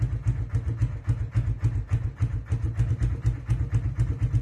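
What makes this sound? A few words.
motorcycle exhaust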